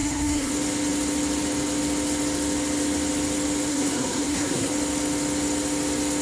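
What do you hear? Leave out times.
Metal lathe running and turning a steel part with coolant spraying on the cut: a steady machine hum with one constant tone over an even hiss.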